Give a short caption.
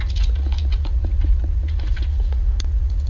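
Scattered keystrokes and clicks on a computer keyboard over a steady low electrical mains hum.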